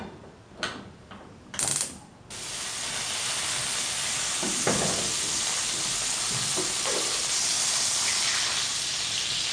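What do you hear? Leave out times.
A few clicks and knocks as a frying pan is set on a gas hob and the burner is lit.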